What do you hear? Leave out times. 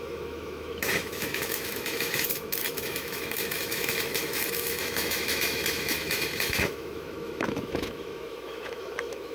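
Electric arc welding.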